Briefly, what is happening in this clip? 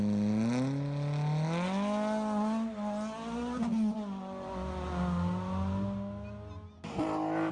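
Race car engine revving, its pitch gliding up and down.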